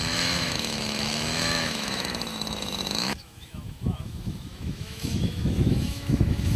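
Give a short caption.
Engines of O.S.-powered radio-control model aircraft running as the planes fly past, with wind noise on the microphone.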